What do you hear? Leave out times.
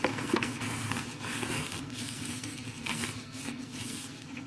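Bubble wrap and plastic packaging crinkling and rustling as hands pull a wall clock out and push the wrap aside.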